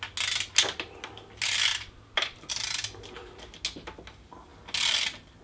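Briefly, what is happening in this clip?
Socket ratchet clicking in irregular runs as the sump bolts on a motorcycle engine are undone, with a few sharper metallic clinks in between.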